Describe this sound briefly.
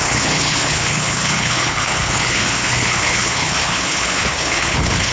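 Steady engine drone with a constant hiss under it.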